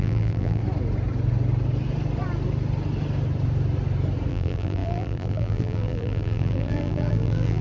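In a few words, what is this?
bus engine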